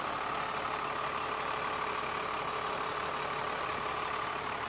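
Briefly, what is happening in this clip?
The truck's Cummins 5.9-litre diesel engine idling steadily, with a steady whine held over the engine note.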